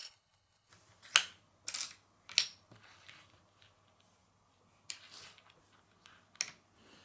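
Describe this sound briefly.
Small plastic Lego plates handled on a wooden tabletop: irregular sharp clicks and light taps as pieces are set down, slid and picked up.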